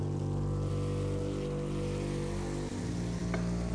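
Spiced onion and tomato-paste gravy sizzling steadily in a stainless frying pan just after a splash of water has gone in, as it is stirred with a wooden spatula.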